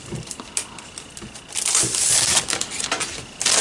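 Crinkling and rustling of a packet of chipboard stickers being handled. It is quiet at first, with one light tap, then bursts of crinkling start about two seconds in, and the loudest comes near the end.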